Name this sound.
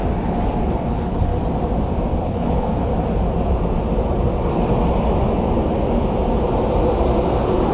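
ship ventilation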